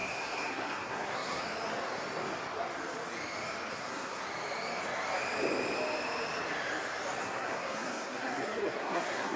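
Several electric RC off-road buggies of the modified class racing together: high motor whines rising and falling as they accelerate and slow for the corners, over a steady rushing noise.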